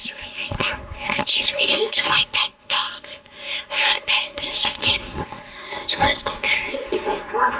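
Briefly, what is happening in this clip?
Whispering voices.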